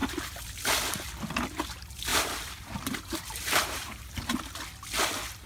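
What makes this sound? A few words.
water splashing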